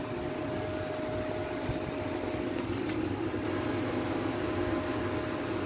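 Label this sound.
machine hum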